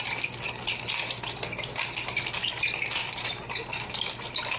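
Nunchaku twirled in a continuous reverse figure-eight, giving a rapid, irregular run of light clicks and clinks, over a steady low hum.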